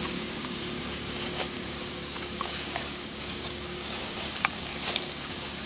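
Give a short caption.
Dry leaf litter rustling and crackling as macaques, a mother and her newborn baby, move about in it, with scattered sharp crackles, over a faint steady low hum.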